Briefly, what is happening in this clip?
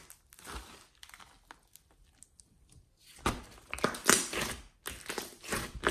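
Hands squeezing, pressing and folding a large glossy slime mixed with clay, making irregular sticky crackles and pops in clusters, with short pauses between squeezes.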